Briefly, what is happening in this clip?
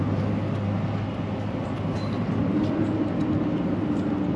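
Marina background noise.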